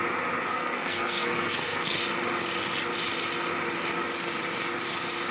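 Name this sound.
wood lathe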